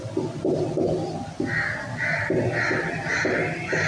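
Whiteboard marker writing on a whiteboard: short scratching strokes and taps as letters are formed. From about two seconds in, a series of short calls repeats about twice a second in the background.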